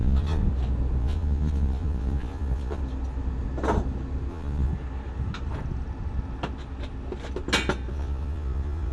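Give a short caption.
Vehicle engine idling steadily, with occasional short knocks and clicks.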